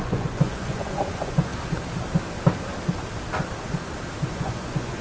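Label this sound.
dough kneading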